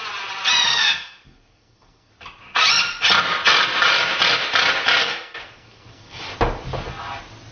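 Cordless drill driving screws into a wooden cabinet face frame: a short whine about a second in, then a longer stretch of choppy, stop-and-start whining as the screw is run in, followed by a low knock of wood.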